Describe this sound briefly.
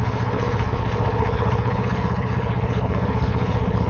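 Narrowboat engine running steadily as the boat putters along the canal, a fast even beat with a low hum.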